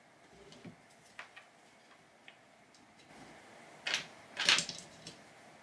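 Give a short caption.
Small metal clicks and taps of T-nuts being fitted into an aluminium extrusion slot and worked with a hex key against printed plastic parts.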